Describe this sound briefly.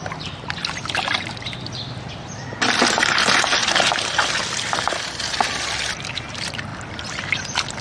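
Hands swishing and squeezing cut cauliflower, carrot and cucumber pieces in a plastic basin of water, rinsing off the salt: sloshing and trickling water with small knocks of the vegetable pieces.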